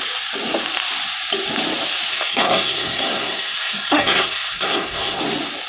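Chopped onion stalks and diced potato sizzling in a metal karahi while a metal spatula stirs and scrapes against the pan, with a few louder scrapes around the middle.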